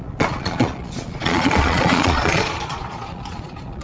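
Paper takeout bag crinkling and rustling as it is handled on a desk, with a few light clicks and knocks in the first second. The rustling is loudest about one and a half to two and a half seconds in, then fades.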